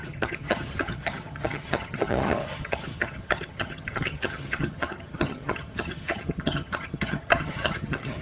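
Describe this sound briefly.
A dachshund lapping milk from a bowl with its tongue: a quick, steady run of small clicking laps.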